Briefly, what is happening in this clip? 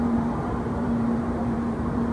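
N700A Shinkansen train standing at the platform, its equipment giving a steady hum with a low steady tone.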